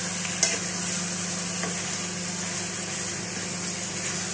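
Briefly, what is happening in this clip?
Chicken pieces sizzling as they fry in oil and garlic in a pot, stirred with a spatula that knocks sharply against the pot a few times.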